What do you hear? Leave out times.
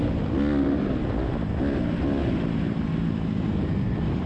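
Honda CRF150RB dirt bike's four-stroke single-cylinder engine revving up and down as it is ridden hard, its pitch repeatedly climbing and dropping with throttle and gear changes.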